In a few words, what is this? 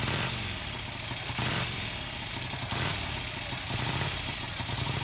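motorcycle engine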